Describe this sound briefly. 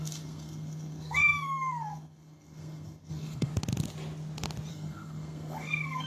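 Young kittens mewing.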